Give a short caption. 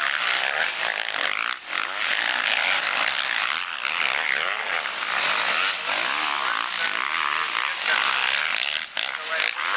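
Motocross bike engines revving hard through a dirt corner, one bike after another, the pitch wavering as they accelerate and ease off; the sound is loud and harsh on the camera's microphone.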